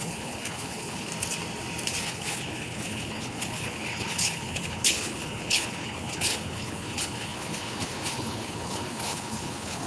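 Footsteps: light, irregular steps on concrete, about one or two a second, over a faint steady hum.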